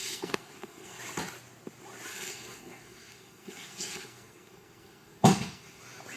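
Cloth rustling and bodies shifting on a dojo mat as aikido practitioners in heavy training uniforms work through a pin, with one sharp thump on the mat about five seconds in.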